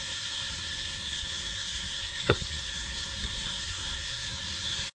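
Steady background hiss with one sharp click about two and a half seconds in. The sound cuts off suddenly near the end.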